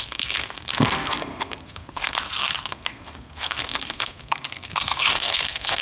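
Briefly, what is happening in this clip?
Foil wrapper of a Pokémon trading card game booster pack crinkling and tearing as it is pulled open by hand, in a long run of crackling rustles.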